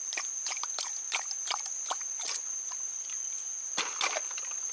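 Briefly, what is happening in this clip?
Hands splashing and sloshing water in a metal bowl of snails as the snail meat is pulled out and rinsed, with sharp clicks of shells knocking together, over a steady high-pitched whine.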